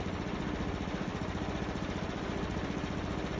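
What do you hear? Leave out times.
An engine running steadily at an even, unchanging level.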